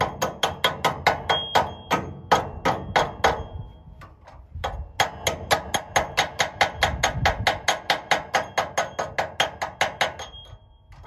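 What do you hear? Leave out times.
Steel slag hammer chipping slag off a fresh stick weld.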